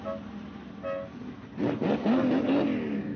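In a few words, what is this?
car engine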